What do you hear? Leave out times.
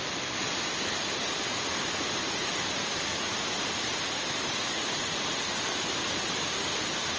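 Cold lahar flood from Mount Semeru: a torrent of muddy volcanic floodwater rushing past in a steady, unbroken rush of noise with no separate knocks or impacts.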